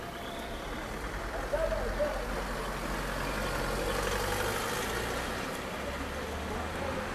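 City street traffic noise: a motor vehicle engine running with a steady low rumble, swelling in the middle, with passers-by's voices.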